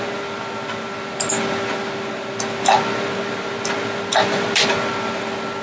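Computer mouse clicking: about eight short, sharp clicks, mostly in quick pairs spaced a second or two apart, over faint room tone with a steady low hum.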